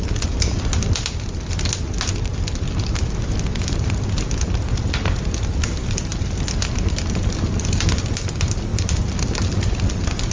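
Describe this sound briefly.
Fire crackling: frequent, irregular sharp pops and snaps over a steady low rumble of burning.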